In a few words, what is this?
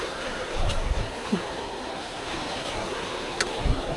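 ocean waves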